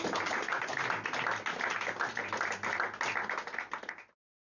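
Audience applauding with dense, fast hand claps. The applause cuts off suddenly about four seconds in.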